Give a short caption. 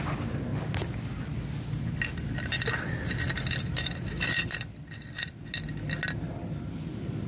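Small metal objects jingling and clinking in scattered clicks.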